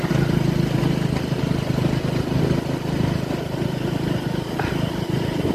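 Hero CD Deluxe motorcycle's small single-cylinder four-stroke engine running steadily while being ridden along a paved road.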